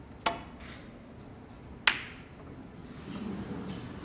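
A snooker shot: a sharp click as the cue tip strikes the cue ball, then about a second and a half later a louder, ringing click as the cue ball hits the red. A low murmur rises near the end.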